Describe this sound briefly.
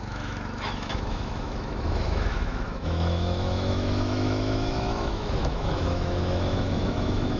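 Motorcycle engine accelerating.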